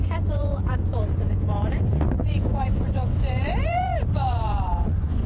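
Steady low road and engine rumble inside a moving car's cabin, with a young child's high voice vocalising without words over it: short calls, then a long rising-and-falling cry about three and a half seconds in and a falling glide just after.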